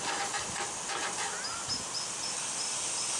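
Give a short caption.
Miniature steam locomotive standing in steam, hissing steadily with rapid irregular ticking throughout.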